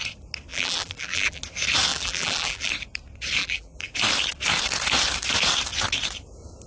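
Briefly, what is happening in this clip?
Ferrocerium rod (firesteel) scraped over fatwood shavings to throw sparks.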